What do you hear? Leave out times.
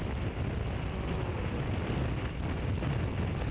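Motorbike riding at road speed, heard through a handlebar-mounted action camera's built-in microphone: steady, loud wind rumble on the mic over the engine and road noise.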